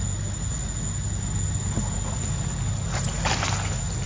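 Dry leaf litter crackling and rustling in a few short bursts from a little past halfway, over a steady low rumble and a thin, steady high tone.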